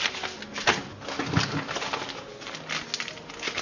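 Thin plastic ration packaging rustling and crinkling as it is handled, with irregular sharper crackles.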